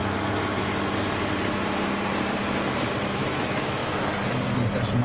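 Tractor engine running at a steady pitch, heard from inside a tractor cab, with a radio newsreader's voice coming in near the end.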